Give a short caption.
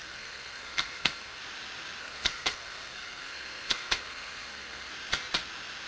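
Failing IDE hard disk drive clicking.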